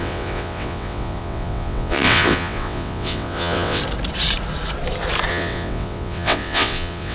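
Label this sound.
longbow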